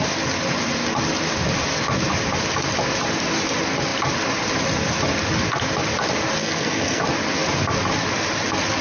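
Sliced onions and dried red chillies sizzling in hot oil in a non-stick frying pan while being stirred with a wooden spatula, which scrapes and knocks against the pan now and then.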